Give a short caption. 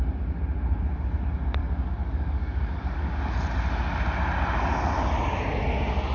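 Passenger train cars rolling over a bridge and away: a steady low rumble with a rushing noise.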